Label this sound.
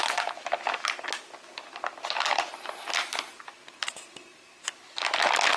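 plastic bag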